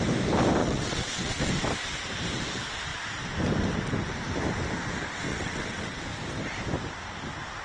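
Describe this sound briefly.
Street noise: a steady hiss of traffic on a wet road.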